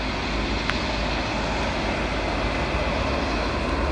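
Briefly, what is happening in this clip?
Boeing 777-200ER's Rolls-Royce Trent engines at taxi power, a steady distant rumble and whine as the airliner taxis, with a few faint ticks.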